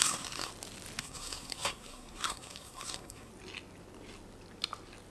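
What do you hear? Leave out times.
Crispy battered fried chicken crunching as it is bitten and chewed close to a table microphone: a run of sharp, irregular crunches.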